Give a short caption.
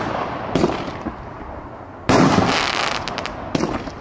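Whiskey Tango 500-gram fireworks cake firing.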